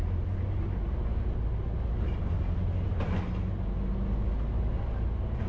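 Scania N230UD double-decker bus under way, heard from inside the lower deck: a steady low drone from its five-cylinder diesel engine mixed with road noise. A brief sharper noise stands out a little over two and a half seconds in.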